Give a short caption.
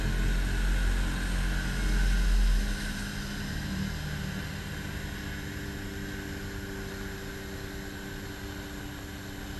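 Polaris Sportsman XP 550 ATV engine, fitted with a snorkel, running as the quad drives through river water.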